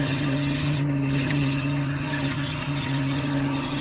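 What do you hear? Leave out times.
Small quadcopter camera drone hovering nearby.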